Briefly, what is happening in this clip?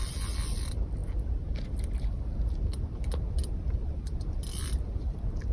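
Fishing reel being cranked, its gears and clicking mechanism turning as line is wound in under load from a hooked fish, over a steady low rumble.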